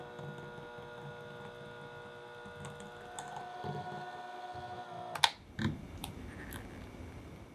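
Electric hand mixer running, its motor a steady whine as the beaters whisk chocolate buttercream in a glass bowl. The motor stops about five and a half seconds in with a sharp click, followed by a few light knocks.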